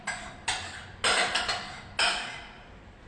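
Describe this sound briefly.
Kitchenware clinking on a countertop.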